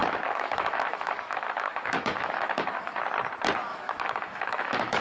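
Fireworks display going off: a rapid, continuous volley of sharp bangs and crackles from aerial shells, with a few louder bangs standing out, one a little before four seconds in.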